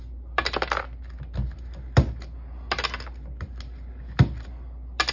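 Apple IIgs keyboard keycaps being prised off their stems with a plastic pry tool: sharp plastic clicks and snaps, some single and some in short rattling clusters, about one every second.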